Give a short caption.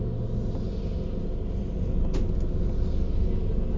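Inside a Scania Citywide 12LF CNG city bus under way.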